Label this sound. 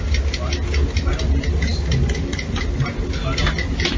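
spray can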